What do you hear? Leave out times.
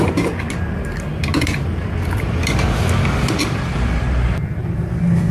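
Metal spoon stirring coffee in a glass mug, clinking against the glass in light, irregular taps, over a low steady hum.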